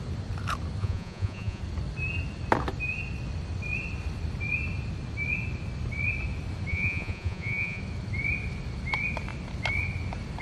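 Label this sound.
bird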